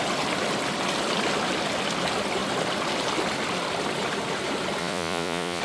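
Small waterfall pouring down a narrow rock chute into a pool: a steady rush of falling water.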